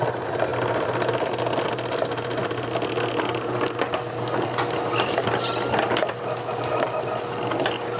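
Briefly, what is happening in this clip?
Small lathe running with a steady hum while a hand-held cutting tool scrapes against a spinning fountain pen part, a dense, continuous cutting noise as the part is brought to its final dimensions.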